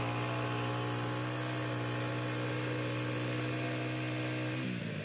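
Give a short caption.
Kohler gas engine on a manual band sawmill running steadily.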